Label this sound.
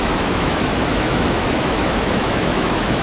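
waterfall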